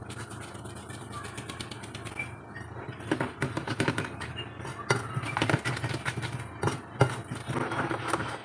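Wire whisk stirring flour into egg-yolk cake batter in a bowl: soft, irregular tapping and scraping strokes against the bowl, starting about two and a half seconds in.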